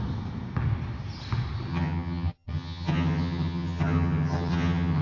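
A basketball bouncing on a concrete floor in a large, bare hall: irregular dribbles and thuds that echo, with one brief dropout in the sound about halfway through.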